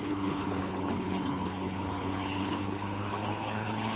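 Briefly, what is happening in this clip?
Off-road 4x4 vehicle engine running steadily under revs.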